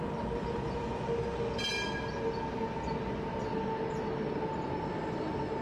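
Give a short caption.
Bern articulated tram passing slowly on street track, its wheels and electric drive running with a steady whine.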